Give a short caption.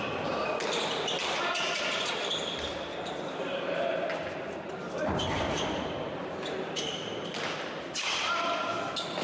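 A hard pelota ball is struck by bare hands and hits the walls of an echoing indoor court, making repeated sharp thuds spread through a rally.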